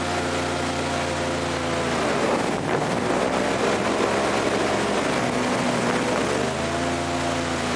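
Airboat engine and propeller running. The engine note holds steady, drops about two seconds in into a rushing noise, comes back up about six seconds in and drops again near the end.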